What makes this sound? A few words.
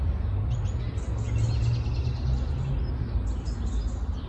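songbird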